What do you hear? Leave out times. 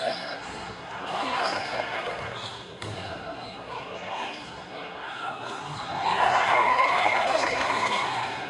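Live court sound of a basketball game in a gymnasium: the ball bouncing on the hardwood, sneakers squeaking as players cut, and scattered voices from players and spectators.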